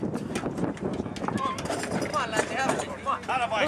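Repeated metallic clanks and knocks of hand tools and tractor parts being worked on, with voices talking and calling out, the voices growing stronger about halfway through.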